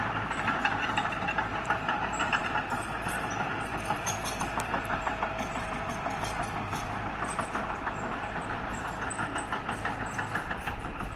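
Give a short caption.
Small crawler bulldozer's diesel engine running steadily under load as it pushes dirt, with a fine rapid clatter from its steel tracks.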